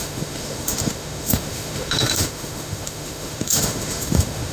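Garlic cloves being peeled by hand: dry papery skins crackling and small sharp clicks at irregular moments.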